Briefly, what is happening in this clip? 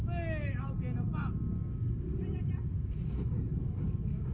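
Busy outdoor market ambience: a steady low rumble underlies scattered voices of nearby vendors and shoppers. The voices come and go a few times.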